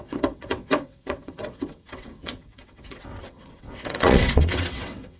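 Clear polycarbonate RC truck body shell clicking and crackling as a small cutout is worked out of it with pliers, with a louder crinkling thump of the flexing shell about four seconds in.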